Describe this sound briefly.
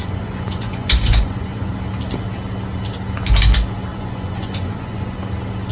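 Scattered computer keyboard key presses and mouse clicks, about ten short clicks with three a little louder, over a faint steady hum.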